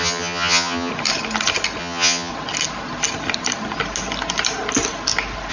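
Light, irregular clicks and ticks from a precision screwdriver turning small screws out of a plastic toy car's body, with one sharper click right at the start.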